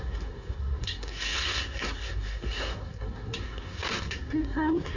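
Scattered light clicks and handling noises, then a cat meowing twice near the end, the second meow falling in pitch.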